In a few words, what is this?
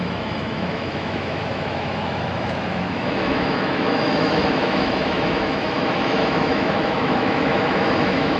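machinery drone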